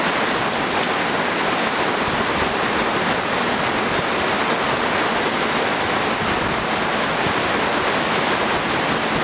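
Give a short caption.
Steady, loud rush of whitewater from a river standing wave, the river pouring over a whitewater-park wave feature.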